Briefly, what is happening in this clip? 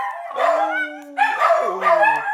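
Small dogs (a puggle, a rat terrier and a dachshund-pug mix) howling and yipping in a chorus, with a man howling along in long, steady, low notes.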